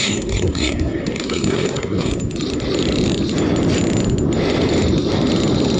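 Shimano spinning reel being cranked steadily, its gears turning as line is wound in on a hooked fish.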